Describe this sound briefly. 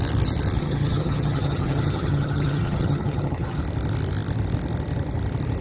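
Steady low drone of a boat engine running on the river.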